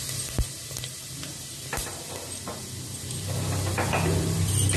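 Fennel seeds and cinnamon sizzling in hot oil in a pan, with a few sharp pops and crackles. A low steady hum comes in near the end.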